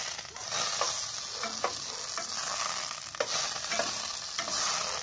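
Butter sizzling as it melts in a very hot pot, stirred with a spoon that now and then clicks against the pot. The sizzle swells and eases every second or so. The burner is set too high, enough to risk burning the butter.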